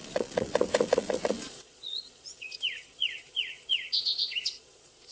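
Grated bottle gourd sizzling in ghee in a wok while a metal spoon knocks and scrapes against the pan in a quick run of strokes. The background then drops sharply and a bird chirps: a series of short falling chirps with a few higher notes.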